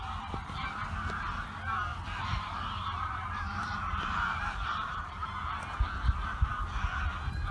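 A large flock of birds calling over one another without a break, the calls running together into a steady chatter. A few short low thumps come about six seconds in.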